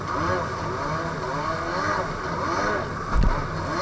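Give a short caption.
Two-stroke jet ski engine running under way, its pitch rising and falling over and over as the craft rides over the chop. A few short, low thumps break in now and then.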